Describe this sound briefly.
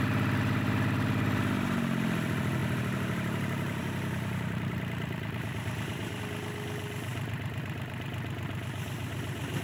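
Mitsubishi K3F three-cylinder diesel engine running at high speed, dipping briefly and picking up again.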